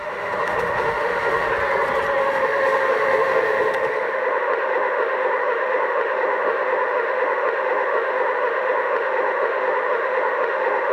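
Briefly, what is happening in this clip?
O-scale model trains running on three-rail track.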